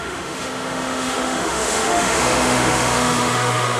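A motor vehicle's engine running close by in road traffic, growing louder over the first couple of seconds and then holding steady.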